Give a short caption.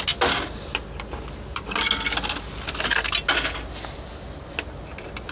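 Coins clinking and rattling as they are fed one by one into a coffee vending machine's coin slot and drop through its coin mechanism, which is accepting them and raising the credit. About five short bursts of clicks and jingling, the last one the loudest.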